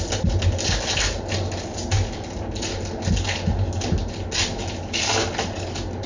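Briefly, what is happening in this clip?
Trading card packs and cards being handled: a run of light clicks and taps as cards are slid and set down.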